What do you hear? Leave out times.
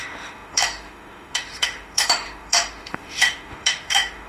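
A kitchen utensil clinking and scraping against a steel bowl as thick spinach paste is scraped out into flour. The clinks are sharp and irregular.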